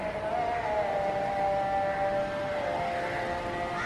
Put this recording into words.
Evening Azhan and Birds on the roof of a guest house in Bath Island, Karachi. Recorded using a Zoom H4N